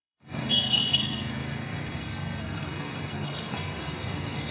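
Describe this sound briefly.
Steady road traffic noise.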